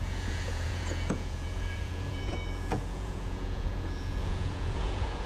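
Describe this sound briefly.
A 1983 Toyota Corolla KE70's 1.3-litre carburetted engine and road noise during a drive, a steady low drone. Scattered light clicks and rattles come through.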